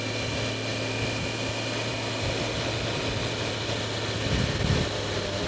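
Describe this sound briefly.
Honda CBR650R's inline-four engine running steadily, with its pitch shifting a little as it goes.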